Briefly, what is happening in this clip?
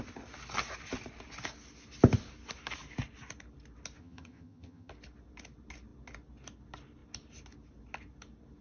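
Paper sticker-book pages being turned and handled.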